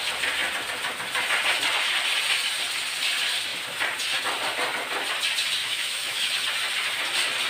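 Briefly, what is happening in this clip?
Pet grooming blow dryer running: a steady rush of air through its hose nozzle, swelling and easing slightly, as it dries a dog's coat.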